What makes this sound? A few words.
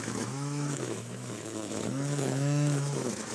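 yard tool engine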